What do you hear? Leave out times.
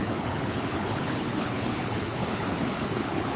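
Stream water rushing in white rapids over rock slabs and boulders, a steady dense rush.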